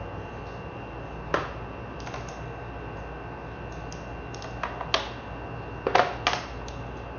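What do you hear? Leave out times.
Keys on a Redragon K586 Brahma mechanical keyboard with clicky Outemu Blue switches being pressed one or two at a time: scattered, irregular sharp clicks.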